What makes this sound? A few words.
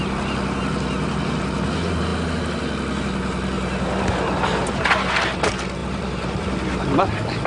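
seagull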